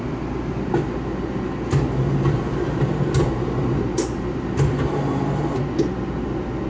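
Dr.coffee F11 bean-to-cup espresso machine just after finishing an espresso: about seven sharp mechanical clicks, with a low motor hum coming in twice for about a second.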